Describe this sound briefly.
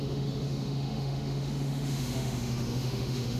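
Stand-on zero-turn lawn mower's engine running steadily as the mower drives across the lawn cutting grass, a constant low drone with no change in speed.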